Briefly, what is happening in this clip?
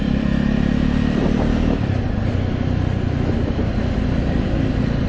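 Jawa 42 motorcycle's single-cylinder engine and exhaust running under way, heard from the rider's seat, its pitch falling and rising several times as the bike slows and accelerates in traffic.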